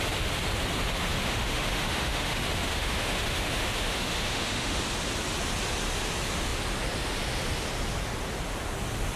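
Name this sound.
waterfall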